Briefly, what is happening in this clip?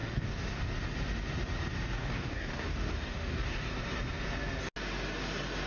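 Cabin noise inside a Hong Kong Peak Tram funicular car as it runs: a steady low rumble with a faint high whine.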